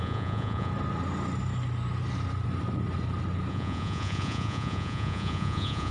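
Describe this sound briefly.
Steady engine drone and road noise of a slow-moving vehicle, heard from on board, with a thin steady whine above it. Short high-pitched beeps sound now and then.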